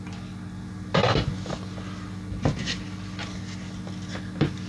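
A few small knocks and clatters of hand tools being picked up and handled on a workbench, the loudest about a second in, over a faint steady hum.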